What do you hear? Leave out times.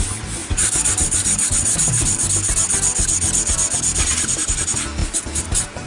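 Rapid back-and-forth strokes of a drawing tool on paper while colouring in an area. Separate scratchy strokes come first.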